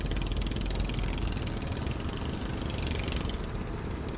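Small boat engine running steadily, a fairly loud constant rumble.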